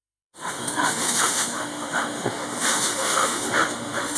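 Water hissing steadily from a garden hose spray nozzle, starting about half a second in, with sounds of dogs jumping in the spray.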